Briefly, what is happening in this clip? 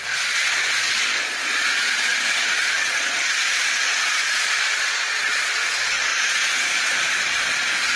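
Electric drivetrain of a 3D-printed 1/10-scale RC Mini chassis running as the car drives on tile: a steady whirring hiss of motor and printed gears. It drops out briefly several times as the throttle is let off.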